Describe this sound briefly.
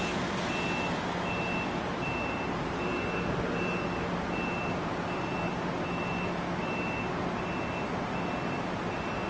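NJ Transit Arrow III electric multiple-unit train standing at the platform, its equipment humming steadily, with a high beep repeating evenly throughout.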